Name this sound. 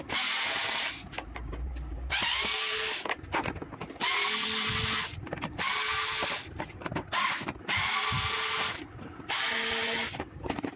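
electric screwdriver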